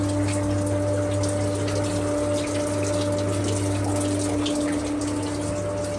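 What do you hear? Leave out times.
Running, splashing water with a steady hum underneath.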